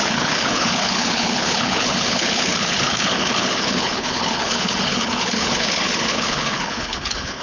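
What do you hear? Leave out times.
Small motors and gearing of a radio-controlled Tonka Cranemaster cable crane running as it crawls on its tracks.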